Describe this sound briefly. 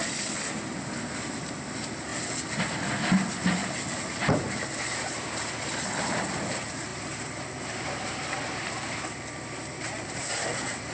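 Steady hissing of a firefighting hose jet and steam as water plays onto a burning structure, with faint voices mixed in.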